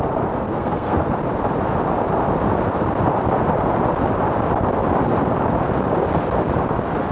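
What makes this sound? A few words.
wind noise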